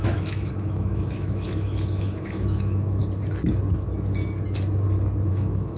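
Water poured from a mug into flour in a ceramic bowl, then a hand mixing the wet batter, with soft dripping and squishing. A single sharp knock about three and a half seconds in, and a steady low hum underneath.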